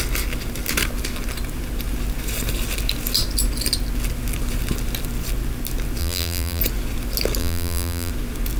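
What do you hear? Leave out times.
Close handling of a bag as a pin is fastened to it: scattered light clicks and rustling.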